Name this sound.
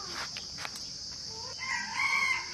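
rooster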